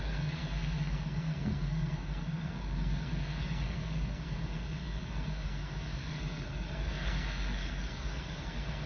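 Idling car engine heard from inside the cabin, a steady low hum, with the hiss of passing cars' tyres on the wet road swelling about six and a half seconds in.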